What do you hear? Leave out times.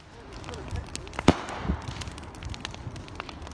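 Bonfire crackling.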